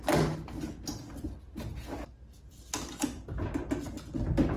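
Hands pressing and smoothing metallic foil ductwork tape onto a sheet-metal vent housing: scattered crinkles and small taps, with a sharp click about a third of a second in and a short quiet stretch in the middle.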